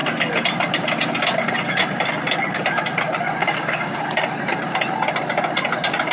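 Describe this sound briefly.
A T-34/85 tank's V12 diesel engine running as the tank drives, with the steel tracks clattering in a steady stream of rapid clicks.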